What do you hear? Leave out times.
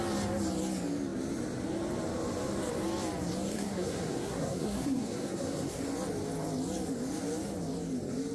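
A pack of winged sprint cars racing on a dirt track, their V8 engines running loud and continuous, the pitch rising and falling as they power around the turns.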